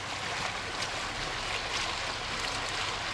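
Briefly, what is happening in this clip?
Tiered street fountain splashing: jets of water falling into stone basins make a steady rush of water.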